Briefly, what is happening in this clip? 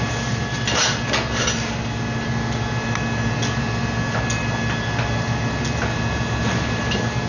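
A clear vinyl patio-enclosure curtain being handled: pulled along its horizontal roller track and fastened down at the floor. It gives scattered rustles and scrapes.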